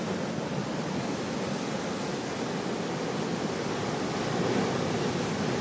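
Large ocean surf breaking and washing over shoreline rocks: a steady rush of whitewater that grows slightly louder about four and a half seconds in.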